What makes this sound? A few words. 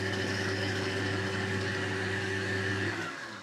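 lathe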